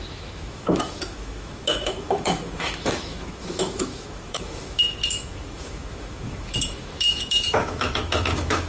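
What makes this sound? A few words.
metal parts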